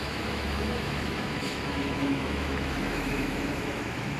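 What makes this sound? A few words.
traffic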